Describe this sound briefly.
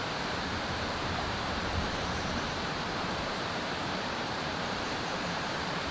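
Steady, even rushing background noise in the open air, with no distinct events.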